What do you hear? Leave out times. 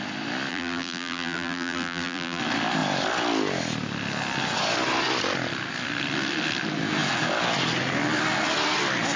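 Several motocross dirt bike engines racing, revving up and down in overlapping pitch sweeps as the bikes accelerate along the track.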